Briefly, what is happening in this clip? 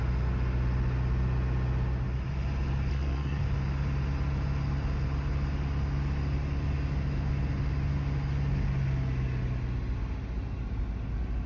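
Vehicle engine and road noise heard from inside the cabin while driving: a steady low drone over a broad hum of tyres and air.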